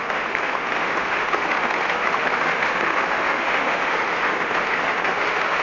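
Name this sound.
audience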